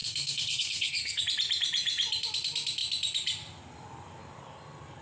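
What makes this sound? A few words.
lovebird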